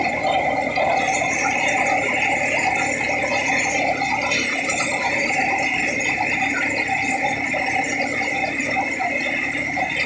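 Tractor-powered paddy thresher running steadily under load while paddy is fed in: a continuous mechanical hum with a steady high whine over it.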